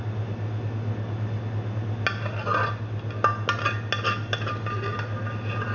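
Metal utensils clinking and scraping against a plate, a sharp clink about one and a half seconds in and a run of ringing clinks a second later, over a steady low kitchen hum.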